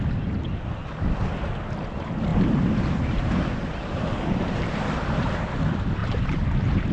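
Wind buffeting the microphone over the steady wash of choppy sea water around a kayak.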